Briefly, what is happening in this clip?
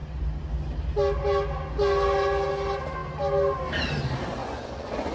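Train rumbling past.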